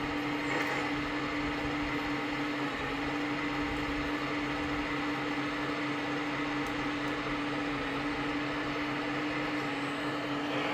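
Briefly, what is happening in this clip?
Hydraulic pump of a 1/14-scale RC Volvo excavator running with a steady hum and whine while the boom lifts and swings.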